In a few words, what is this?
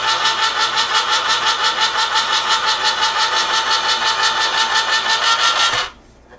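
can opener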